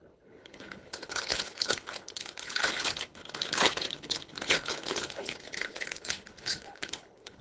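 Plastic wrapper of a trading-card pack being crinkled and torn open by hand: a dense run of sharp crackles starting about half a second in and dying away shortly before the end.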